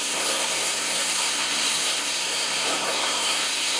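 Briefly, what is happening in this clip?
Oxy-fuel cutting torch hissing as it burns a hole through a steel frame rail.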